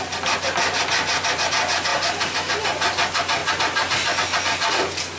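Pink nail file (emery board) rubbed over a plastic model-ship hull in quick, even back-and-forth strokes, several a second, lightly sanding molded lettering off the plastic. The strokes die away about four and a half seconds in.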